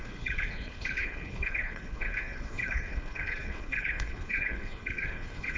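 An animal call of short buzzy chirps repeating evenly, a little under two a second, over a low rumble.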